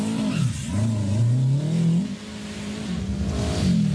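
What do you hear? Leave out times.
Renault 5 Turbo rally car's engine revving hard at speed. Its note rises and falls over and over as the throttle comes on and off.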